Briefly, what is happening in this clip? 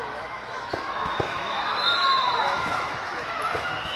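Indoor volleyball play in a large hall: the ball being hit and bouncing on the court amid many overlapping voices of players and spectators, with brief high tones now and then.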